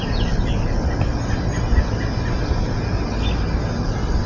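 Outdoor ambience: a low, steady rumble with a few faint bird chirps near the start and once more past the middle.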